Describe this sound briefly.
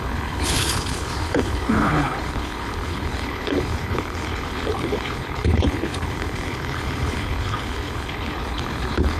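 Scattered light knocks and clicks from handling fishing gear in a plastic kayak.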